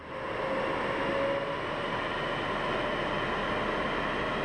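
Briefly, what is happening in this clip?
A BMW X5 3.0d's straight-six turbodiesel running hard on a rolling-road dyno, with the spinning tyres and rollers adding their noise.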